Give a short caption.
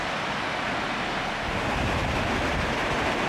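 Outdoor town ambience: a steady wash of noise that changes level abruptly a few times.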